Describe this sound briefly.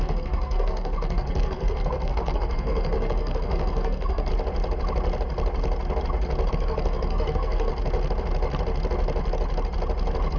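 Dragster's engine idling loud and steady, heard close up from the car itself.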